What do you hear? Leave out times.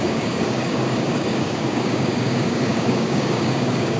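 Steady low rumble of road and engine noise inside a car moving at highway speed.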